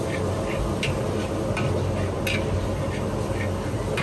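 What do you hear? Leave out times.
Metal spatula scraping and clacking irregularly against a large wok as noodles are stir-fried, over a steady sizzle of frying.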